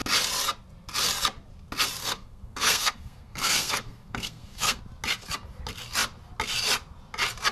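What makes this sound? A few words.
putty knife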